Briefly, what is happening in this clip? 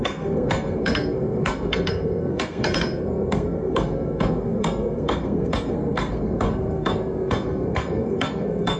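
Hand hammer striking a red-hot 3/8-inch 1095 steel rod on an anvil.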